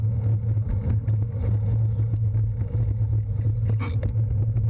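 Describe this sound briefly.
Steady, loud rumble of riding noise picked up by a handlebar-mounted GoPro Hero 2 on a bicycle moving through city traffic.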